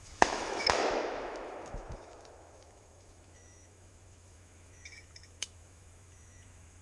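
Two shotgun shots about half a second apart, fired at a flushing game bird; the second echoes away through the woods for a couple of seconds. A faint click follows a few seconds later.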